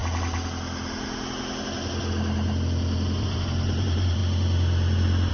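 A steady low hum that drones on without a break, with fainter higher tones above it.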